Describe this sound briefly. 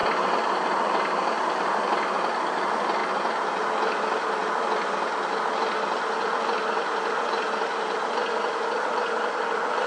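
Radio-controlled model boats running on the water.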